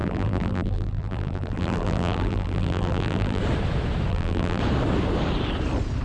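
Wind buffeting the microphone of a skier's head-mounted camera during a fast downhill run, with the hiss of skis sliding over snow swelling and fading from turn to turn.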